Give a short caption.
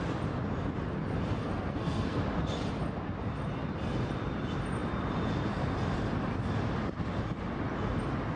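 Freight train of intermodal container cars rolling steadily across a steel railroad bridge: a continuous noise of wheels on the rails.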